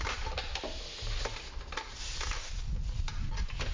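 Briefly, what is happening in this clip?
Hose-fed undercoating spray gun fogging Fluid Film rust-proofing oil into the engine bay. It hisses loudly in long bursts, broken by short stops where the trigger is let go and squeezed again.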